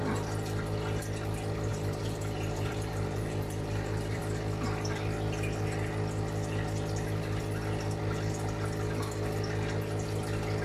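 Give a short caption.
Aquarium filter pump humming steadily, with water trickling and bubbling in the tank.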